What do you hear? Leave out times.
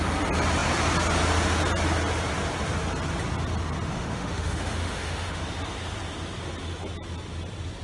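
Class 153 diesel multiple unit running past close by, its underfloor diesel engine giving a steady low drone over rumbling wheels.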